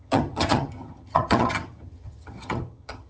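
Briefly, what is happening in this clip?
Gloved hands refitting parts inside a combi boiler.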